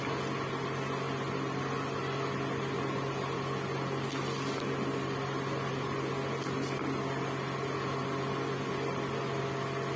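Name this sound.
machine hum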